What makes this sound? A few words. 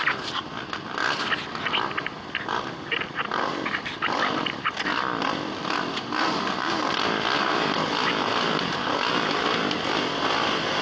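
motorcycle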